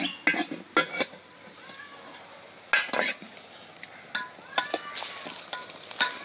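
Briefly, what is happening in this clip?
Metal spoon stirring chopped okra in a steel pot.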